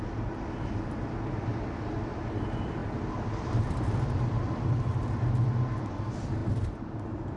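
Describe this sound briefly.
Steady highway road and engine rumble heard from inside a moving car.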